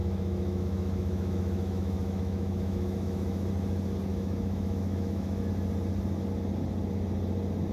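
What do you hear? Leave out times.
Cabin noise inside an Irish Rail 2800 class diesel railcar on the move.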